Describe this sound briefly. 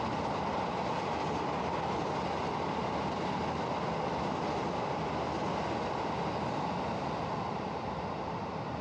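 JR Hokkaido electric multiple-unit train running out of service past a station platform, its running noise slowly fading.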